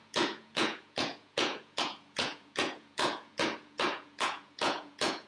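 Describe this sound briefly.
Rhythmic self-massage percussion.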